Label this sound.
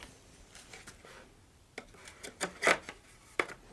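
handling noise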